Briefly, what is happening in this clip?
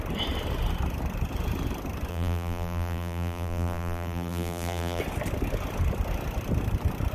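Wind buffeting the microphone as a steady low rumble, with a few sharp knocks scattered through it.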